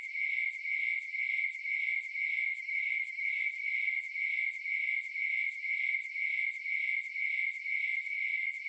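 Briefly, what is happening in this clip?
Crickets chirping in a steady, even rhythm, one high-pitched repeating chirp with nothing else beneath it.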